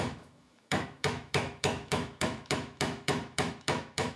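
Nails being driven into a flat-pack cabinet board with a socket ratchet wrench used as a hammer: quick, even metal-on-metal strikes, about four or five a second, each with a short ring, after a brief pause near the start.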